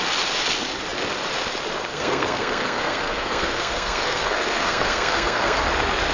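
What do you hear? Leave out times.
Shelled corn poured from a bag onto a bait pile.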